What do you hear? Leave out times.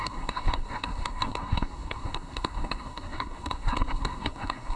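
Loose chest-harness camera rattling and scratching in its mount as the rider moves on a walking horse: a continuous run of quick small clicks with a couple of louder knocks.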